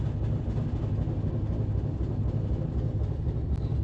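Passenger train running along the track: a steady, loud rumble of wheels on rails coming in through an open carriage window.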